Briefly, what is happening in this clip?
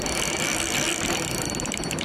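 Spinning reel's drag clicking as a hooked salmon pulls line off it, ending in a fast run of clicks, over the steady rush of river water.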